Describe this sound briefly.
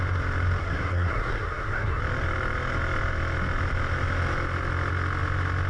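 Racing kart engine running hard on track, its pitch rising and falling as it accelerates and slows for the corners, heard from a helmet-mounted camera, with a steady hiss over it.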